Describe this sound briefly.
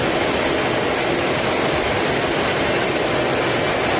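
Steady rushing noise inside the cockpit of a Blue Angels F/A-18 Hornet in flight: airflow and jet noise through the canopy, with a constant hiss and no change in level.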